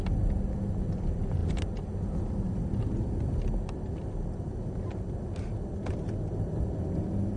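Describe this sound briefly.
Cadillac CTS-V's V8 engine and road noise heard inside the cabin at moderate track speed.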